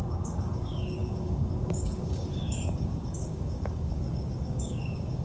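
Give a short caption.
Woodland ambience.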